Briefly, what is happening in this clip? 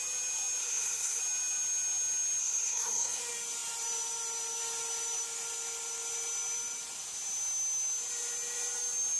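The router spindle of an MPCNC mill cutting a pocket in Iroko hardwood with a 1/4-inch end mill: a steady high whine with a hiss of cutting.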